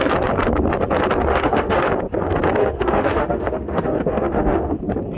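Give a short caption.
Wind buffeting hard on the microphone of a camera held in a moving car, over the car's low road noise.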